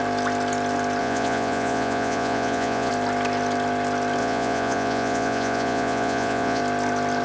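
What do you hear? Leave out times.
Aquarium pump running with a steady, unchanging hum, over a constant light trickle of water.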